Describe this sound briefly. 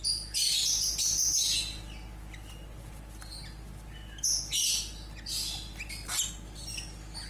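Lovebird chick about a month old giving raspy, rapidly pulsed food-begging squawks while being syringe-fed formula. The calls come in repeated bursts.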